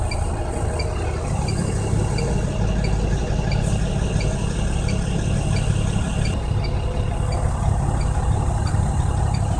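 Semi-truck engine idling steadily, heard from inside the cab, with a faint regular ticking about twice a second.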